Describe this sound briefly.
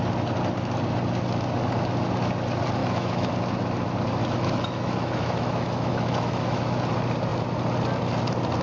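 Fishing boat's engine running steadily with a low hum, under the splashing of salmon and water in a purse seine net being hauled up alongside the hull.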